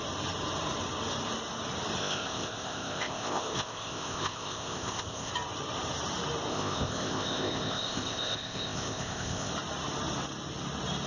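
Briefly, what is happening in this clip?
Slotted metal spatula stirring and scraping rice on a large flat griddle, over a steady frying sizzle, with a few sharp clinks of the spatula against the metal.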